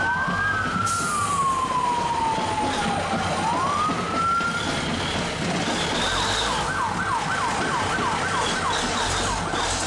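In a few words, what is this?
siren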